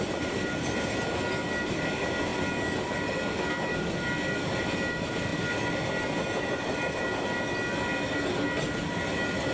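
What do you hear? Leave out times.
Long KiwiRail freight train of container flat wagons passing close by at steady speed, its wheels clattering over the rail joints. Steady high-pitched ringing tones run over the rolling noise throughout.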